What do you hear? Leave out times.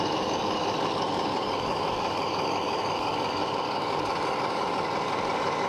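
1/14-scale RC construction models running on electric drive: motors and gearing whine and rise and fall in pitch as the machines speed up and slow.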